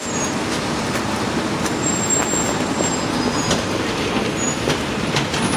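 Rear-loading garbage truck's engine running steadily, mixed with city street traffic.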